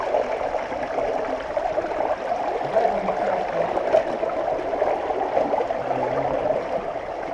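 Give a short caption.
Water rushing steadily over rock in a narrow stone gorge, an even noise with no break.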